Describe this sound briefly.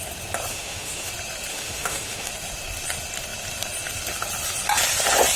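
Boiled macaroni being stirred into frying masala in an aluminium pot: a steady sizzle with a few sharp clicks.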